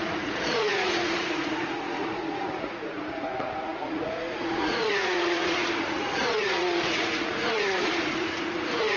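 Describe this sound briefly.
Porsche 911 GT3 Cup (type 992) race cars, with 4.0-litre flat-six engines, passing at speed one after another, about a dozen times. Each pass rises sharply and drops in pitch.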